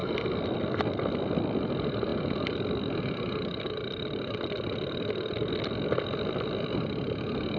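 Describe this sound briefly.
Mountain bike riding down a rough trail: a steady rush of wind and tyre noise, broken by frequent sharp knocks and rattles from the bike.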